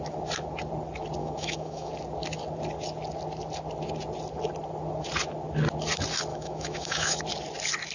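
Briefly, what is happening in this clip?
Glossy slime being handled and kneaded by hand, making sticky squishes and scattered small clicks and crackles.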